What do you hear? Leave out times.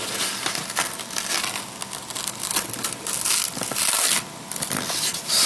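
Corrugated cardboard being torn and peeled apart by hand, its paper layers ripping in irregular strokes, with a few louder sharp rips among softer rustling and scraping.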